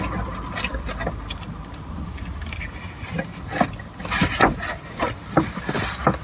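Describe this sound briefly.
Takeaway food being handled and eaten inside a car: scattered crinkles and taps of the paper wrapping and cardboard fries box.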